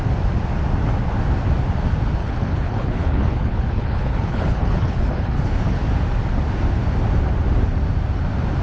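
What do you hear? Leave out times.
Car on the move: steady low road and tyre rumble mixed with wind noise on the microphone.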